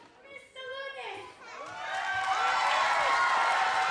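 A few spoken words, then from about two seconds in a gym full of schoolchildren breaks into loud cheering, many voices at once.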